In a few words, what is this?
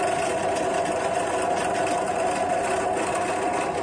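drill press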